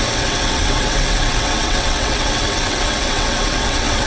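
Steady low hum and hiss of room noise, with no distinct events.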